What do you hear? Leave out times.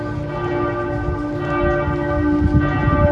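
Several church bells ringing together in a continuous peal. Strike follows strike, so their tones overlap into one sustained ringing.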